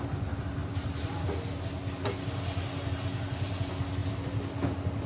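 Steady roar of a gas wok burner as noodles are stir-fried, with a metal spatula knocking against the wok a few times.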